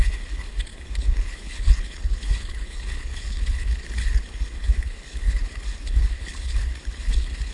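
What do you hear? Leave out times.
Uneven low wind rumble buffeting the microphone, with a faint hiss of skis gliding over snow.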